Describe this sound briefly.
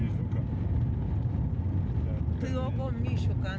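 Steady low road and engine rumble inside a car driving on a rough unpaved dirt road.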